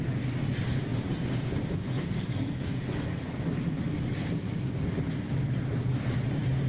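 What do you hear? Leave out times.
Freight train passing through a station without stopping.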